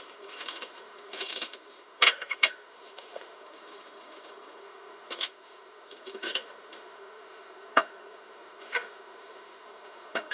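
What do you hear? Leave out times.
Metal parts of a Coleman 200A gasoline lantern and small tools clinking and tapping against each other and a stainless steel tray as the lantern is taken apart to remove its brass generator. Short, sharp knocks come at irregular intervals, some much louder than others.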